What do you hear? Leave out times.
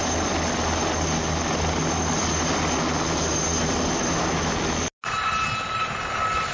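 Aircraft engines running steadily, with a low pulsing drone under several steady pitched tones.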